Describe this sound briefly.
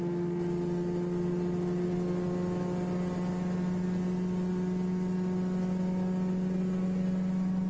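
1974 Wayne wood chipper running steadily at high speed.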